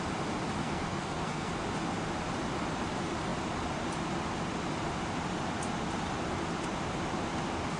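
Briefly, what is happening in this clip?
Steady in-flight cabin noise of a Boeing 777-300ER airliner: an even rush of airflow and engine noise with a low hum beneath it.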